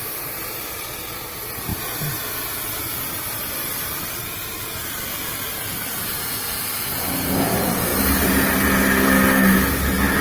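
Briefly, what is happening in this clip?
Aerosol spray adhesive hissing in one long continuous spray as it is applied along a drywall corner to hold a corner bead.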